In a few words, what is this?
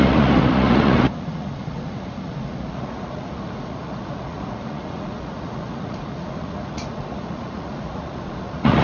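airliner cabin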